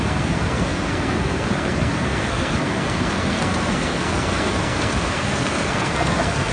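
Ocean surf breaking and washing up the shore: a steady hiss with a low rumble under it, swelling slightly near the end.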